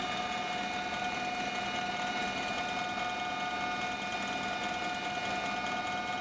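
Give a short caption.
Sikorsky S-76 helicopter in flight heard from inside the cabin.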